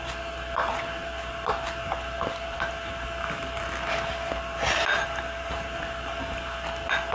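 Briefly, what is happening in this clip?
Wooden spoon scooping thick porridge from a ceramic bowl, with light clinks and scrapes against the bowl at irregular intervals, over a faint steady hum.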